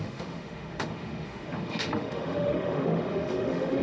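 Narrow-gauge railway carriage rolling slowly, heard from inside the coach: sharp clicks about once a second as the wheels cross rail joints, then a steadier, louder running rumble.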